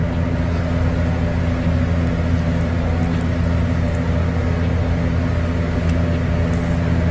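A steady low mechanical hum, with a wooden spoon stirring and mashing potatoes in an aluminium pot; a few faint scrapes of the spoon against the pot.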